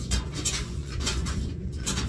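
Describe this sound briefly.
Irregular rustles and light taps of clothes and hands being handled at an open front-loading washer, over a steady low hum.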